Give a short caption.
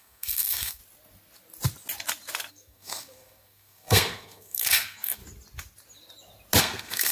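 Axe chopping into a large felled log.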